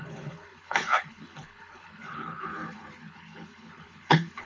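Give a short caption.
Scoring tool drawn along the grooves of a scoring board over cardstock, a faint scraping.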